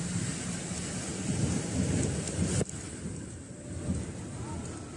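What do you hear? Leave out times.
Storm noise of rain and wind.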